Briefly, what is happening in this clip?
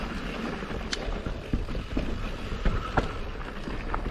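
Mountain bike riding down a rough trail: tyres rolling over dirt and rocks, with the chain and frame rattling and a steady rush of wind on the microphone.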